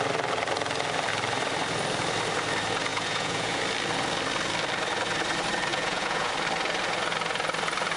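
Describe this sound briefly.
Bell 412 air ambulance helicopter lifting off low overhead, its twin turboshaft engines and rotor running loud and steady.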